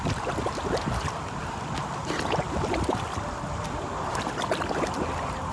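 Pool water sloshing and lapping around a swimmer holding the pool edge, with small splashes as she dips her face in and lifts it to breathe.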